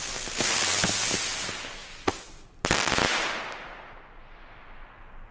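Funke Feuerfalke flying firework bird rising with a loud rushing hiss. About two seconds in there is a sharp crack, then a louder burst half a second later whose fizzing dies away within a second.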